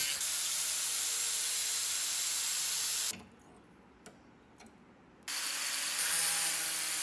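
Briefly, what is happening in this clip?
Angle grinder with a cutting disc running and cutting into a forged steel shuriken blank, the motor tone shifting under load.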